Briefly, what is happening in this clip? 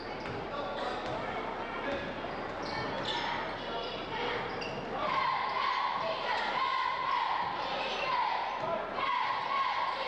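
Basketball being dribbled on a hardwood gym floor during play, with crowd voices echoing around the gym.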